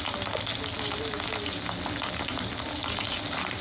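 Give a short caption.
Chicken karaage deep-frying in oil in an aluminium mess tin.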